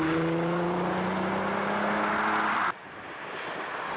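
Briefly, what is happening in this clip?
Sports cars, among them a widebody Mitsubishi Lancer Evolution and a Mercedes C63 AMG, accelerating hard away one after another, their engines revving up through the gears with rising pitch.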